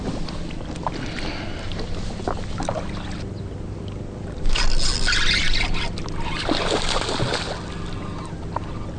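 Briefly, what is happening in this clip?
Lake water lapping and sloshing against the hull of a drifting Sea-Doo personal watercraft.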